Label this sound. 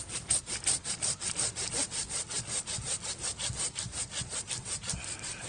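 hand saw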